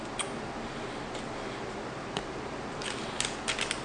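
Pre-cut cookie dough being handled: a few isolated light clicks and taps as pieces are set on a paper-lined metal baking pan. A short run of quick clicks and crinkles comes near the end as a hand goes into the plastic dough package.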